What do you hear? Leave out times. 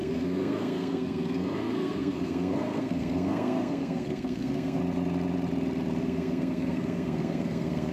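Kawasaki GPZ900's 908 cc DOHC 16-valve inline-four engine idling steadily.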